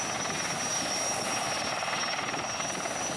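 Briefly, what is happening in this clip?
Sikorsky S-64 Skycrane heavy-lift helicopter hovering low over the sea while drawing water through its snorkel: a dense steady rotor rush with a thin high whine from its twin turboshaft engines.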